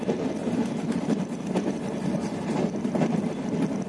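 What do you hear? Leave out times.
Passenger train running at speed, heard from inside the coach: a steady rumble of wheels on the track, with frequent clicks and rattles throughout.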